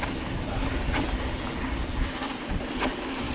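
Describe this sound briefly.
Mountain bike rattling and clattering down a rough, steep downhill trail at speed, with frequent short knocks from the bike and tyres over the ground.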